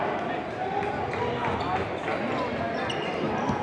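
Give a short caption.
Live game sound in a gymnasium: a basketball bouncing on the hardwood court amid steady crowd chatter, echoing in the large hall.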